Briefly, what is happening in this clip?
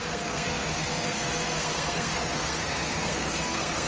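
Electric-powered multi-blade sawmill machine running steadily with a continuous mechanical hum and noise.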